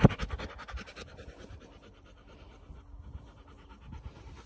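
A dog panting rapidly close to the microphone, with one sharp knock about a quarter second in. The panting dies down in the middle and picks up again near the end.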